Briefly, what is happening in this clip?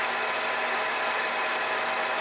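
Grizzly G4003G gear-head lathe running under cut, a steady machine whine of several tones over cutting noise, as a high-speed-steel tool plunges a groove into a leaded brass rod.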